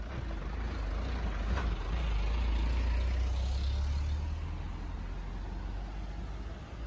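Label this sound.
truck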